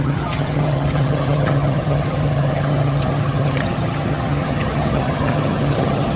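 Water rushing through a canal sluice, a steady low rumbling rush with no let-up.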